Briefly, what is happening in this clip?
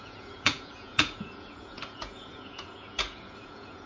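Stainless-steel rolling pin clicking and knocking as it is rolled back and forth over a stuffed paratha on a silicone mat: about a dozen sharp, irregular clicks.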